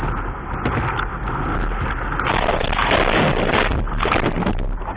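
Breaking surf rushing over a kayak's deck, heard loud and close from a deck-mounted camera, with water buffeting the microphone. About halfway through the rush turns fuller and harsher as water washes over the camera.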